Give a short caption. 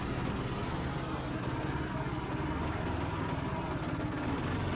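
Go-kart engine running steadily under throttle as the kart drives around the track.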